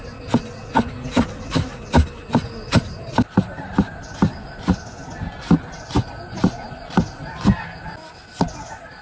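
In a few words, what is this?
cleaver chopping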